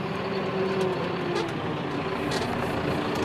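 John Deere 6330 tractor engine running steadily, heard from inside the cab.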